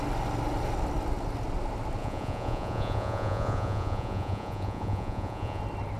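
Royal Enfield Himalayan 411's single-cylinder engine running steadily while the motorcycle is ridden through traffic. Wind and road noise rush over it, and the engine hum swells about two and a half seconds in.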